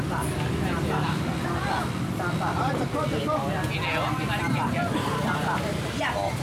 福和橋市場, Yonghe Dist., New Taipei City - the traditional market
Walking in the traditional market, Traffic Sound
Zoom H4n
Yonghe District, 福和橋機車專用道, 21 May 2011, ~11:00